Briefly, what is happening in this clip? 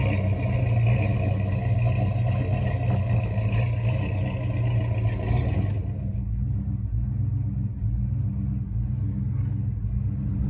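1970 Pontiac GTO's V8 idling steadily through its dual exhaust, with an even, unchanging note.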